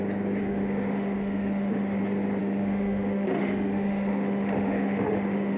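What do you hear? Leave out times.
Steady low electric hum of running laundromat machines.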